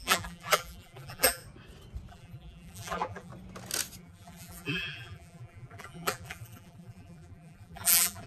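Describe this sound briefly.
Ratchet wrench clicking in short back-and-forth strokes, undoing the nut on a shock absorber's piston rod while a 6 mm hex holds the rod. Scattered tool clinks come first.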